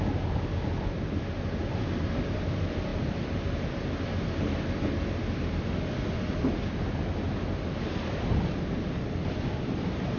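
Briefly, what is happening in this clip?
Steady wind noise on the microphone and water washing past the hull of a moving harbour ferry, over a low engine rumble.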